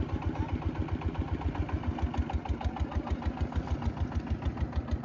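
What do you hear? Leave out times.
Single-cylinder diesel engine ('máy nổ') of a homemade farm vehicle running steadily under way, with a fast, even chugging beat.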